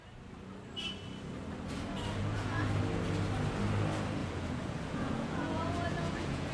Soundscapes > Urban
Sampaloc, Manila Philippines
Known for its university belt, Sampaloc buzzes with youthful energy, student, jeepneys, and laughter over exams and snacks. Around every corner, cafes, dorms, and review hubs capture the sound of learning and dreams in progress. Specific sounds you can hear: student chatter, school sounds, vehicle sounds, food market, and more.
Street, Sampaloc, Urban, Manila, Jeepneys, Market, People, Field-Recording, Vehicles, Student-life